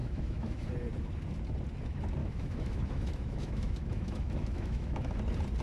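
A vehicle driving over a rough, rocky dirt road, heard from inside: a loud, steady low rumble of engine and tyres with scattered knocks and jolts from the rough surface. It cuts off suddenly near the end.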